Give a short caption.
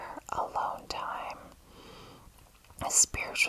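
A woman's close-up inaudible whispering, with frequent small clicks.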